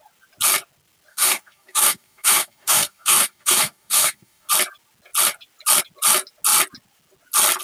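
Industrial lockstitch sewing machine stitching in short, faint spurts, about two a second, as the fabric is fed under the needle bit by bit while a neck facing is sewn on.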